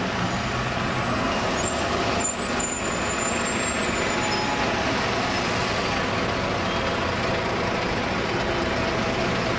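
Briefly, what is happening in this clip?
Diesel engines of London double-decker buses, Routemasters among them, running and pulling away in dense street traffic, with a steady engine hum.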